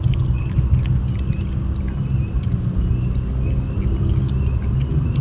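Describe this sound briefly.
Virginia opossum chewing and crunching food at a feeder.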